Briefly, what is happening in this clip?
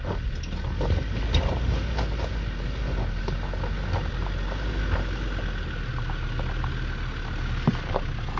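Jeep Grand Cherokee WJ's 2.7 CRD five-cylinder diesel engine running at low revs as it crawls up a rocky dirt track.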